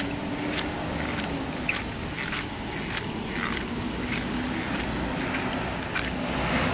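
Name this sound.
footsteps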